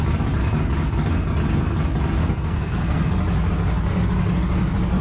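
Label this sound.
race car engine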